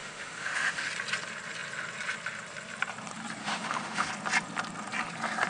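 Irregular scratchy clicking and rustling, as live crabs' legs and claws scrabble against the sides of a plastic bucket.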